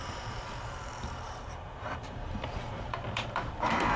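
Sharp VC-H972 VCR's tape-loading mechanism: a few small mechanical clicks, then the loading motor and its worm gear start up near the end with a steady whine. The loading motor is noisy, in a mechanism that will not finish its load cycle.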